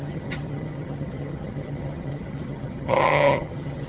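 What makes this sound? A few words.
sheep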